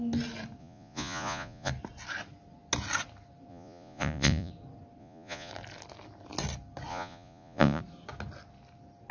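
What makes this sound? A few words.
spoon and pot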